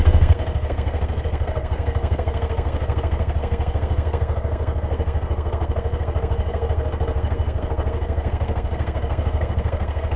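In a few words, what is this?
motorcycle engine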